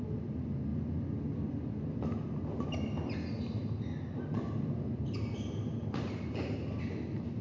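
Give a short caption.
Badminton rally.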